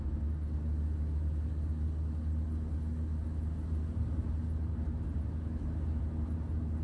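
Volkswagen Kombi camper van driving at a steady speed: an even, low engine drone with road rumble.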